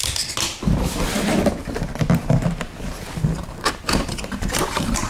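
Large cardboard box being handled and opened: irregular scraping and rustling of cardboard with scattered knocks and clicks.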